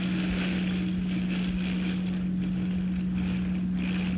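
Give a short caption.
Toy train set: a steady electric motor hum.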